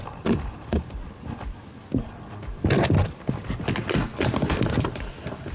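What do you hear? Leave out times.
Irregular knocks, bumps and scuffs of a cardboard box and balloons being jostled as a child crawls out through the box's cut-out door.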